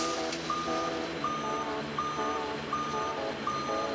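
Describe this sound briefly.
Warning beepers on heavy lifting and haulage equipment (a gantry crane and heavy-haul truck handling a train car).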